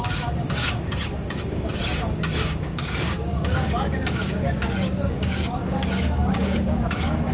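Cooked biryani rice being scraped by hand out of a steel bowl into a large steel cooking pot: repeated rustling scrapes of rice against metal, about two a second, over a steady low hum.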